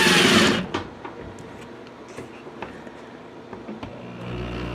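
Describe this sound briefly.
Corded Black & Decker drill spinning a 3-inch bi-metal hole saw through a plastic modem lid.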